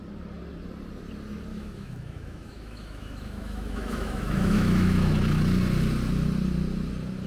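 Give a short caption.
A motor vehicle drives past.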